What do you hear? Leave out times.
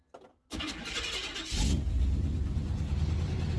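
Stock throttle-body-injected Chevrolet 454 big-block V8, breathing through headers and dual exhaust, being started.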